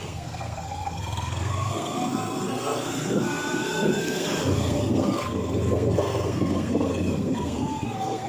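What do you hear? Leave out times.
Sport motorcycle engine running at low revs on a rough dirt road, its pitch rising and falling gently with the throttle, over a rough rumble from the tyres on gravel.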